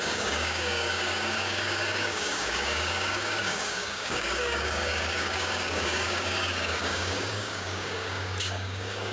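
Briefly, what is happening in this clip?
Several school bus engines running and revving, their pitch rising and falling, as the buses drive in a demolition derby.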